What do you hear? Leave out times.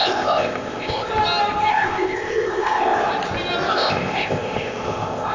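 Men shouting several drawn-out calls during a kickboxing bout, mixed with a few dull thuds of kicks and knees landing.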